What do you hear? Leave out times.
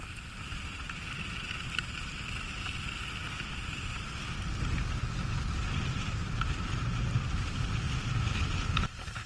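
Rossignol cross-country skis gliding fast in a groomed classic track: a steady hiss of the ski bases on snow.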